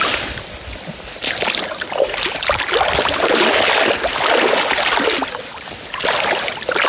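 Shallow lake water splashing and sloshing as a brown trout is held and released by hand, in irregular splashes that are busiest about three to four seconds in and die away near the end.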